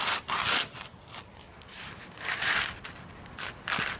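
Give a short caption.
A cat crunching dry kibble: irregular crunching clicks.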